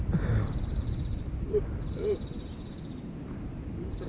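Outdoor ambience: a low rumble that eases off about halfway through, with a faint high insect trill coming and going three times.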